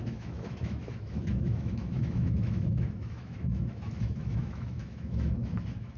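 Rolling thunder: a deep rumble that builds about a second in, peaks in the middle, and dies away near the end.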